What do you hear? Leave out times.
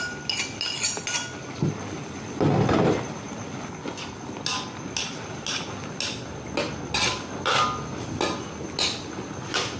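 Metal spoon clinking against a ceramic plate and a steel wok.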